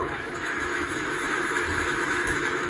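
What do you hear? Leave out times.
Audience applauding steadily, heard through a television's speaker.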